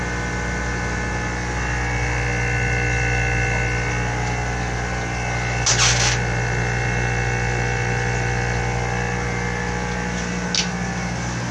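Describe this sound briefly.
Steady low electrical hum, with two brief clicks.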